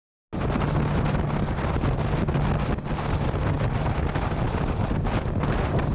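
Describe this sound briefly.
Wind buffeting the microphone of a boat running at speed, with a steady low drone from its twin Suzuki outboard motors and the rush of spray underneath.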